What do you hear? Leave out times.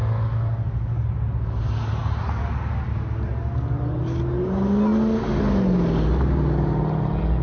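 Car engines rumbling on the road.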